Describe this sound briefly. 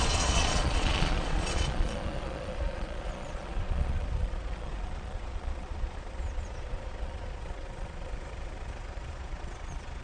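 Heavy articulated lorry's diesel engine running as it manoeuvres slowly with a loaded low-loader trailer.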